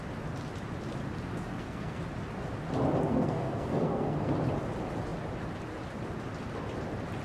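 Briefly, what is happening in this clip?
Heavy rain falling steadily.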